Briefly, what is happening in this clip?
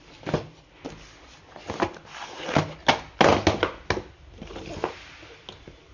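Small cardboard boxes of miniature circuit breakers being slid out of their carton and set down on a table.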